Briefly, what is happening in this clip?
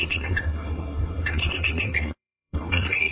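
Bald eagle calling: repeated bursts of high, piping, chattering notes that fall in pitch, over a steady low rumble and hiss.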